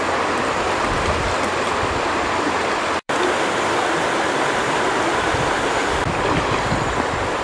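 Steady rush of flowing water in a shallow stream, with a split-second dropout about three seconds in.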